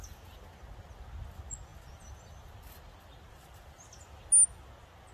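Small songbirds giving short, high chirps over a steady low rumble, with one much louder, sharp high chirp about four and a half seconds in.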